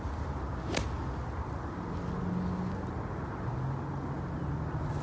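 A single sharp click about half a second in, over faint outdoor background; a low steady hum comes in about one and a half seconds in.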